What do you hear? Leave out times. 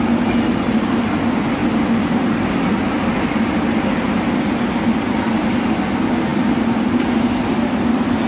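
Indian Railways double-decker passenger coaches rolling past along the platform: a steady low rumble of wheels and undercarriage.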